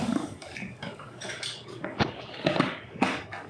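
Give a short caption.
Hard plastic toy foam-dart blaster being handled.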